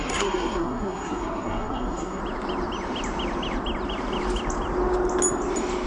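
A bird's trill of about a dozen quick, falling chirps, starting about one and a half seconds in and lasting under three seconds, over steady outdoor background noise with a faint low hum.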